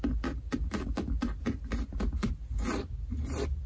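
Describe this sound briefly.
Long fingernails tapping and scratching quickly on the textured plastic and leather interior trim of a Ford Mustang, in fast runs of many sharp little taps.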